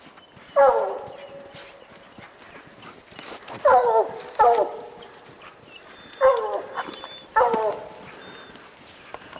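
Hunting hounds barking treed beneath a mountain lion: five loud barks at uneven spacing, each starting high and dropping in pitch.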